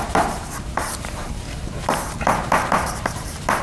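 Chalk writing on a blackboard: a string of short, irregular taps and light scrapes as words are written.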